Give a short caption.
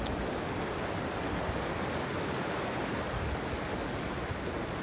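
Small waves breaking on the shore and shallow seawater washing around beach rocks, an even surf hiss.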